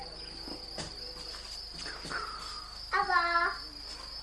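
Insects chirring in a steady, high-pitched drone. A small child's voice calls out briefly about three seconds in, the loudest sound here.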